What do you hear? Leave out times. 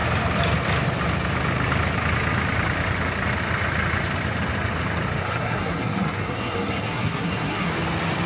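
Truck-mounted crane's engine idling steadily while its boom holds the load.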